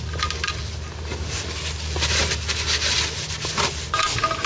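Ratchet wrench clicking a few times near the start and again near the end as the oil-pan drain plug is screwed back in, with scraping handling noise between.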